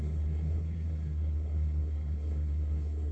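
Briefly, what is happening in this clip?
Heavy diesel earthmoving machinery at work, bulldozer engines with a deep steady rumble.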